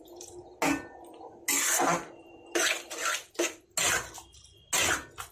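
Flat metal spatula scraping and knocking against an aluminium wok while stirring noodles in broth: about six sharp metal strokes at uneven intervals, over a faint steady hum.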